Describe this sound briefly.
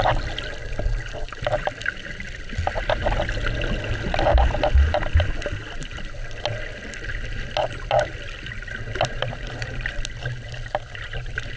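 Muffled underwater sound picked up by an action camera in its waterproof housing: water sloshing and bubbling, with uneven low rumbling surges and many scattered sharp clicks.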